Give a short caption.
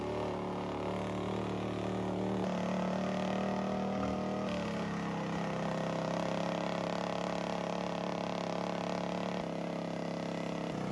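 Chevy squarebody truck's engine running hard under load.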